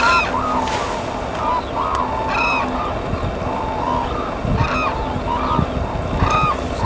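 A flock of hooded cranes calling: many short, overlapping honking calls, about two a second.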